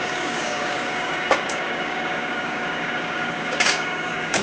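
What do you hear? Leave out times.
A lathe spinning a drawing die while a hand drill runs an abrasive hone in its bore: a steady whine of motors with a grinding rub.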